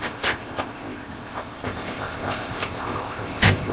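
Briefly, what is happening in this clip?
Bathhouse boiler-room machinery running with a steady high whine, with scattered clicks and knocks.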